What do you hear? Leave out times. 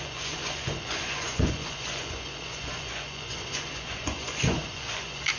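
Hands kneading soft dough in a bowl.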